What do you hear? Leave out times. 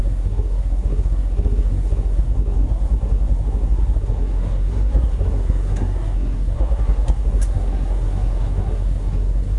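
Semi truck's diesel engine running steadily under way, a continuous low rumble heard from inside the cab, with a few faint clicks.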